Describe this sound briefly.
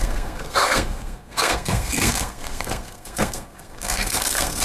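Plastic shrink wrap crinkling and tearing as a sealed box of trading cards is unwrapped, with cardboard boxes being handled, in a string of short, irregular rustles.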